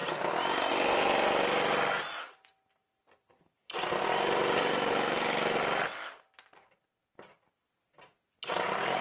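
Flex 24V brushless reciprocating saw with its orbital action on, cutting through a wooden 1x6 board three times in a row. Each cut lasts about two and a half seconds, and the saw stops between cuts.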